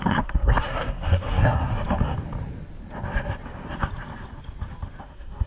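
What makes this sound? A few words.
boat knocks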